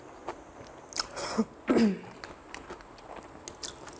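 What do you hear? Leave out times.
Close-miked eating.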